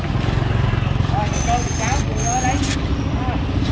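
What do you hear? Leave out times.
Steady low rumble of motorbike street traffic, with several people talking over it.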